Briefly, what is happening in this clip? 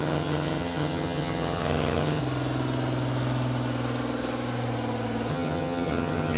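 Turbocharged diesel tractor engine at full power pulling a weight-transfer sled, its pitch sagging as it bogs down.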